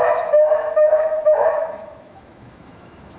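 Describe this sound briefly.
Dog barking over and over in quick runs of several barks.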